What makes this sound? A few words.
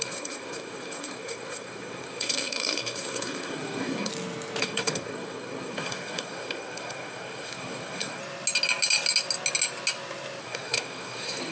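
spray can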